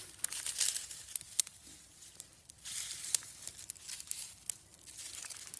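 Small, newly lit wood campfire crackling, with irregular sharp snaps and rustling, and a dull thump near the end.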